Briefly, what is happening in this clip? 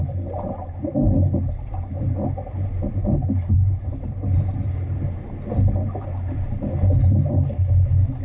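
Water splashing and gurgling along the hull of an outrigger sailing canoe under way, over a low, uneven rumble of wind on the microphone.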